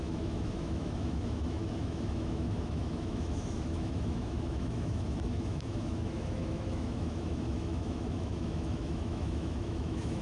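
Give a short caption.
Metrolink commuter train in motion, heard from on board: a steady low rumble with a few faint clicks.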